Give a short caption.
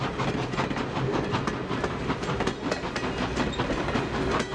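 Railroad passenger coaches rolling past close by, their steel wheels clicking over the rail joints in a fast, steady clickety-clack over a continuous rumble.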